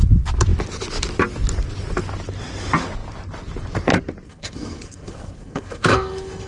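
Handling noise as a camera and gear are moved about: scattered clicks, knocks and rustling, the loudest knock about four seconds in. Near the end a knock is followed by a short steady beep.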